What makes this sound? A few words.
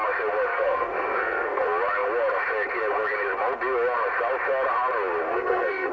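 radio transceiver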